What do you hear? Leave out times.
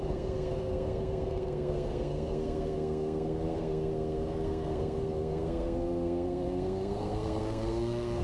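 Off-road vehicle engine running under way on sand.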